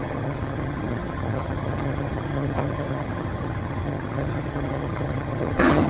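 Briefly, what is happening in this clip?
A heavy truck engine running steadily during a winch recovery.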